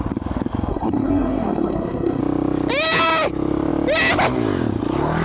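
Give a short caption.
KTM 525 SMR supermoto's single-cylinder four-stroke engine revving hard as it accelerates.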